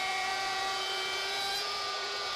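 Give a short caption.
DeWalt compact router running at full speed while its edge-profiling bit cuts a shallow first pass along the edge of a pine board, a steady high whine with slight shifts in pitch as the cutting load changes.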